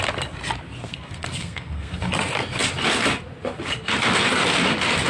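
Crackling and rustling of the plastic wrap around a gift basket being handled, with scattered small clicks, loudest for about a second near the end.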